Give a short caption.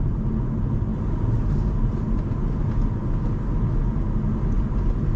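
Hyundai Kona Hybrid driving, with a steady low road-and-tyre rumble.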